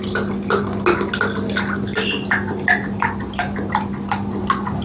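Water dripping steadily, about three drops a second, over a faint low hum.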